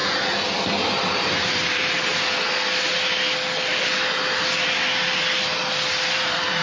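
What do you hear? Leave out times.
FCM Soteco commercial vacuum cleaner running steadily, its motor holding a steady whine under the rush of air, while the floor tool is pushed back and forth over a laminate floor, the suction noise swelling and easing with each stroke.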